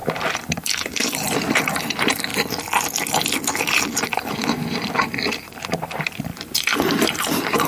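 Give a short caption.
Close-miked chewing of a forkful of handmade hamburger with bacon, egg and spicy sauce: wet, sticky mouth sounds with many small clicks.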